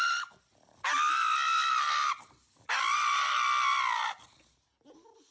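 A pug screaming in protest at having its nails clipped: three long, high-pitched screams, the first ending under half a second in, the next two about a second and a half each.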